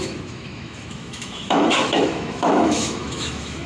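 Heavy knife chopping fish on a wooden log block: after a quieter start, four sharp chops come about half a second apart in the second half.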